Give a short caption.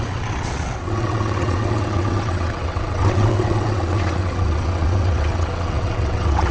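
Diesel engine of a JCB 3DX backhoe loader running as it works in shallow water, its note steady with a few shifts in pitch.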